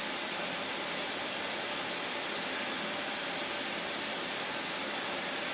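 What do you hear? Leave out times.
CNC machining centre milling tough-pitch copper with a small ball-nose carbide end mill, spindle at 16,800 rpm: a steady, even hiss that doesn't change.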